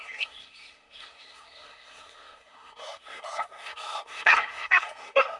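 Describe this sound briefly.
Pointer dog barking.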